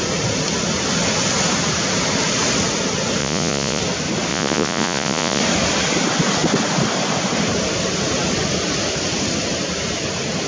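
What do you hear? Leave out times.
Steady rushing noise of wind and sea surf, with wind buffeting the microphone.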